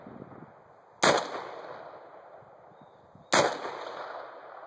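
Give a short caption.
AR-15 rifle with a gas-piston Spikes Tactical upper firing 5.56 mm / .223 rounds.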